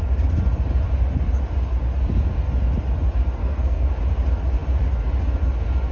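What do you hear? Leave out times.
Diesel-electric passenger locomotive of a Metrolink commuter train running with a steady low rumble.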